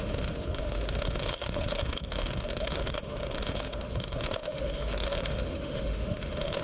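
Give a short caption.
Mountain bike riding fast down a dirt trail: tyres rolling over packed dirt and gravel, the bike and camera mount rattling with many small knocks, and wind rushing over the microphone.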